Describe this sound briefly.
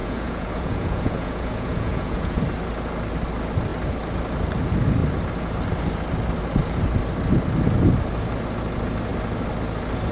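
Diesel locomotive of the HŽ 2062 series (an EMD-built diesel-electric) approaching with a freight train, its engine droning steadily and growing louder as it nears.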